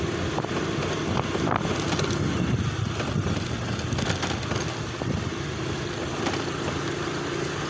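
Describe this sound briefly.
Motorcycle engine running steadily while being ridden.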